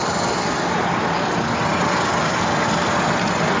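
Steady, high-pitched chirring of insects, with a few faint clicks near the end.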